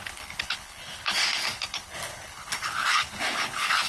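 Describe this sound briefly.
Marker scratching on paper in irregular strokes, with faint ticks from the pen, while drawing.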